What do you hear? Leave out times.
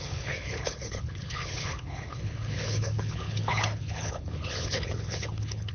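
Close-up eating sounds: people chewing barbecued pork leg with their mouths open, with many short wet smacks and clicks of lips and tongue.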